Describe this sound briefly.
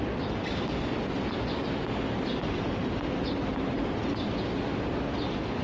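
Small birds chirping.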